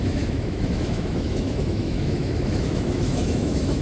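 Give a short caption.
Autorack freight cars rolling past close by: a steady low rumble with repeated clacks from the wheels.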